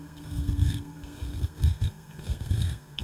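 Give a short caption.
Small plastic spatula scraping and crumbling pressed powder eyeshadow out of its plastic compact, with many sharp clicks and taps of plastic on plastic.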